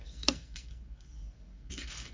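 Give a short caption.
Onn Focus tripod being handled: scattered clicks and knocks from its pan head and legs.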